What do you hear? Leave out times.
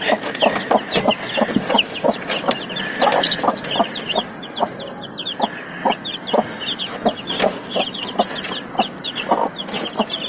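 A broody hen clucking in quick, short, repeated calls over her newly hatched chicks, with the chicks' high peeps scattered through.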